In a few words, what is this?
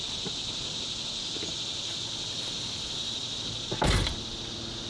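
car door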